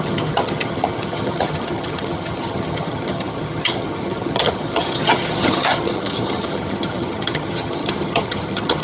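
Small screwdriver turning screws into a Roomba 500's plastic housing: scattered light clicks and taps, with a few sharper ones around the middle.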